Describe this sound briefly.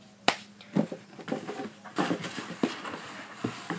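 Handling noise: rustling with irregular sharp clicks and light knocks as items from a slime package are moved about by hand.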